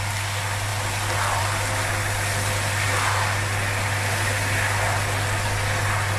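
Hot water poured from a kettle into a pan of frying okra and potato masala, giving a steady hiss of sizzling and bubbling that swells about half a second in, over a constant low hum.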